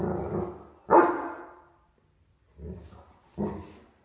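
Great Dane puppy barking and "talking" while in a play bow, inviting a cat to play: four deep barks, the first drawn out and the second the loudest.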